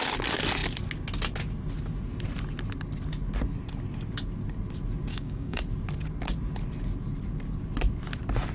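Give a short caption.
Trading-card pack wrappers being torn open and crinkled, in two bursts.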